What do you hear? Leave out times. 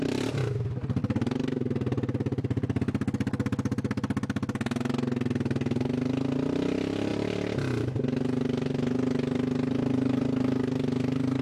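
Arctic Cat ATV with a straight-piped exhaust, running loud while being ridden. Its engine pitch rises and falls repeatedly as the throttle is worked.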